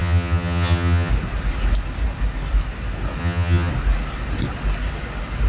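Wooden double-pointed knitting needles clicking and ticking lightly against each other as stitches are knitted in the round, with a couple of sharper taps about two seconds in and again near the end.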